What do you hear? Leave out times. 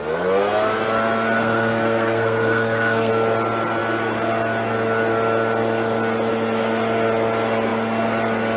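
Gas leaf blower engine running.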